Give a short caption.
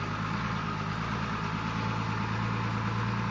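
Diesel engine of a large overlander expedition truck running steadily as the truck drives slowly past on a gravel track.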